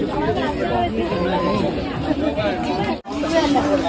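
Several people talking at once: crowd chatter of pilgrims walking close by, cutting out briefly about three seconds in.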